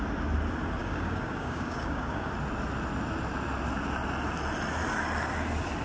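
Steady rumble and road noise of a moving car.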